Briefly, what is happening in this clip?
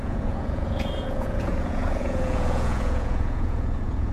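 Motorcycle engine running at low speed, heard from on the bike, with a steady low rumble.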